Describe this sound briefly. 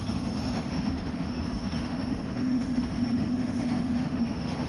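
Saint Petersburg Metro train running along the station platform: a loud, steady low rumble on the rails.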